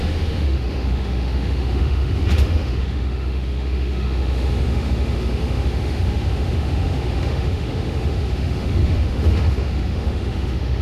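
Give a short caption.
Scania single-deck bus's diesel engine heard from inside the passenger saloon as the bus drives along: a steady low drone whose engine note steps up and down in pitch as the bus changes speed.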